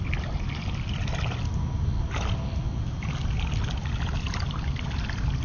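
Water trickling from a storm drain, with a spinning reel being cranked in short spells over a low steady rumble.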